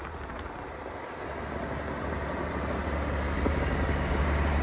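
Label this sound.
truck engine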